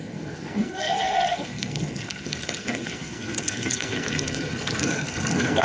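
A young goat kid bleating twice, short calls about half a second in and again near the end, with light crackling between them.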